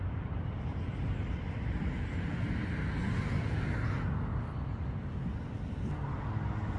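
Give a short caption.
Road traffic noise.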